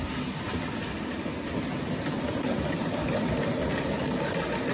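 Plarail Advance battery-powered toy trains running on plastic track: a steady small-motor whir, with sharp clicks that come more often from about halfway through.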